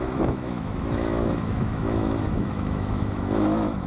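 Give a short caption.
Motocross bike engine revving up and dropping back over and over as the rider accelerates, shifts and backs off along the track.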